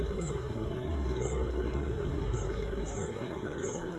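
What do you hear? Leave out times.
Geoffroy's marmoset giving short, high-pitched chirps, about a dozen spaced irregularly, over a low rumble and a steady hum.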